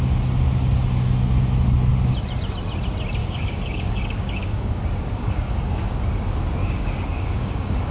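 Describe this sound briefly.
Birds chirping and trilling outdoors.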